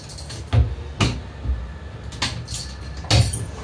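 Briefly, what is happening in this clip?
Irregular household knocks and clicks, about nine of them.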